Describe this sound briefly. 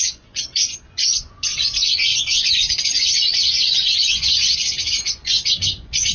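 Fischer's lovebirds chattering: a dense, continuous high-pitched twittering with a few short breaks.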